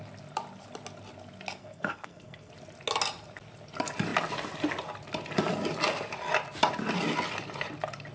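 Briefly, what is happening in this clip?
A steel spoon stirring thick masala and mutton trotters in a metal pressure cooker.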